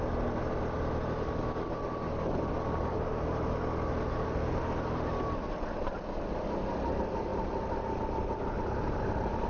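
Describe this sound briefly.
Go-kart engine running hard from the driver's seat, its pitch slowly rising and falling as the throttle is worked through corners and straights.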